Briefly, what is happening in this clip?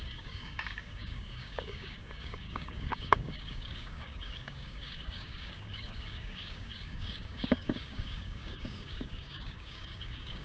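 A motor engine running with a low hum that climbs in pitch, dips and climbs again.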